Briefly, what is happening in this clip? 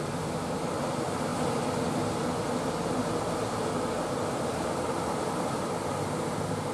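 Steady rushing of rough, churning water and surf, with a low engine hum from a wooden fishing boat underneath.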